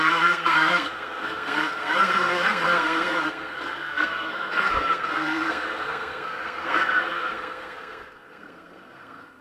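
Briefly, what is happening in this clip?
Yamaha YZ125 two-stroke motocross engine heard on board, revved hard in three long bursts with the throttle shut off in between, its pitch climbing and dropping through the gears.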